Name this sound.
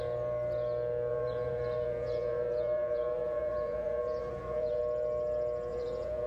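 tornado siren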